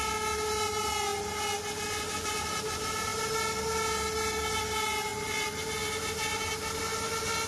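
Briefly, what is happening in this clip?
CNC router spindle whining steadily as its tapered bit carves a relief into a wooden panel, over a hiss of cutting. The pitch dips and recovers slightly as the cutting load changes.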